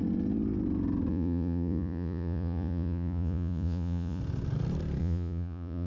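Dirt bike engine running under the rider, the revs rising and falling in short blips, dropping to a lower note about four and a half seconds in.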